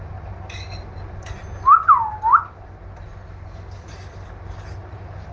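A short pure whistle about one and a half seconds in: a quick rise in pitch, then a swoop down and back up, all in well under a second, with a few faint clicks around it.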